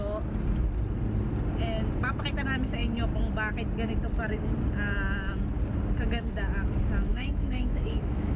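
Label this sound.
car interior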